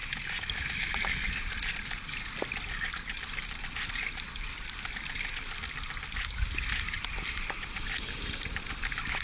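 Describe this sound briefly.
Underwater ambient sound heard through a submerged camera.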